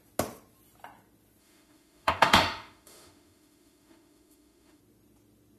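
Kitchenware being set down on a wooden cutting board: a stainless steel mixing bowl and a glass baking dish knocking onto the board. A sharp knock just under half a second in, a lighter one shortly after, and a louder clatter of two or three knocks about two and a half seconds in.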